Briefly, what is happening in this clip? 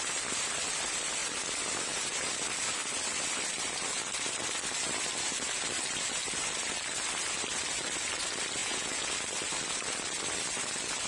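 Heavy rain falling steadily on paving, puddles and wet soil, an even, unbroken hiss.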